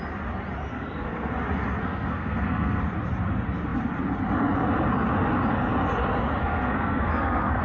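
Jet aircraft passing overhead, a loud engine roar that builds about halfway through and stays up.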